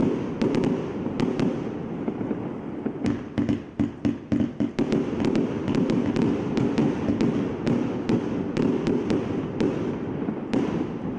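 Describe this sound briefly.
Hallmark Relentless compound firework cake firing a rapid, continuous barrage of shots and bursting stars.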